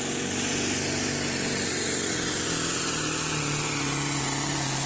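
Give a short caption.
Scania truck's diesel engine running flat out under full load while pulling a weighted sled down a dirt pulling track, loud and steady.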